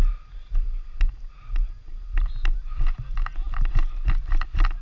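Rumble of wind and movement on a helmet-mounted action camera during play, with a quick run of sharp clacks and knocks in the second half.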